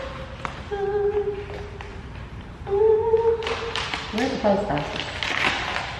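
A woman humming a few long held notes, each about a second long, then starting to talk near the end.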